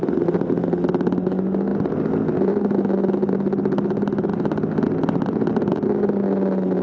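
Motorcycle engine running at a steady cruising pace, its note dipping and rising slightly a few times, under a constant rush of wind noise.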